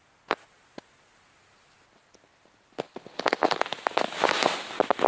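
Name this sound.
rustling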